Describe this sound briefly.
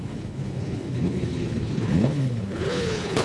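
Motorcycle engines running as several bikes ride slowly past.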